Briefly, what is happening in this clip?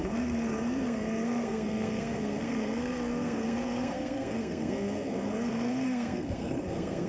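A midget race car's engine, heard loud from an onboard camera on the car, runs hard lap after lap.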